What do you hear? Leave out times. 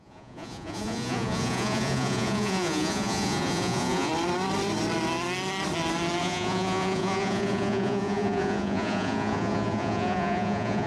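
A pack of small 65/85cc flat-track motorcycles racing, several high-revving engines running at once, their pitch rising and falling as they accelerate and back off.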